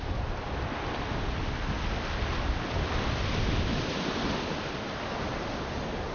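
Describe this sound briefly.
Rushing river whitewater, a steady hiss of churning water.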